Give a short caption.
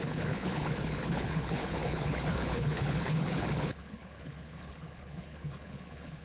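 Shallow stream water splashing, with a few sharp knocks early on as a slate slab is handled.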